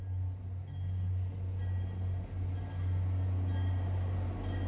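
MBTA commuter rail diesel locomotive approaching, its engine running with a loud, steady low drone. The locomotive bell rings over it about once a second.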